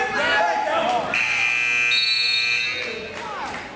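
Shouting voices, then the gym's wrestling timer buzzer sounds one steady tone for about a second and a half, signalling the end of the period.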